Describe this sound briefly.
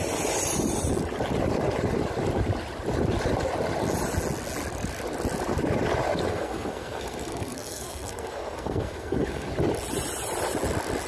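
Sea waves washing and splashing against shoreline rocks, swelling and easing, with wind on the microphone.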